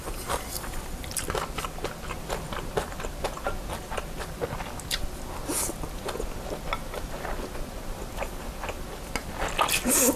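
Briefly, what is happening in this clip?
Close-miked eating sounds: wet chewing and mouth clicks of glass noodles (japchae).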